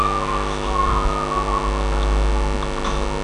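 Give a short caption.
Steady electrical mains hum with its overtones, with a few faint clicks of keyboard typing.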